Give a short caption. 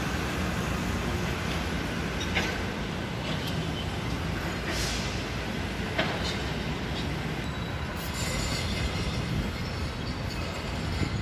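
MRT Blue Line metro train approaching along the elevated viaduct.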